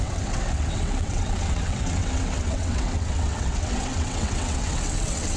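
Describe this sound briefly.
Diesel engines of large police buses running as they drive slowly past at close range, one after another, with a steady low rumble.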